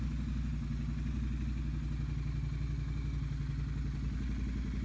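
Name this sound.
motorcycle engine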